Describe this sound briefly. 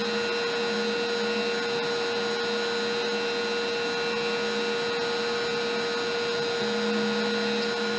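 LowRider v3 CNC cutting MDF: a router spinning a single-flute upcut bit at its lowest speed, with a dust-extraction vacuum running through the hose, giving a steady whine and hum.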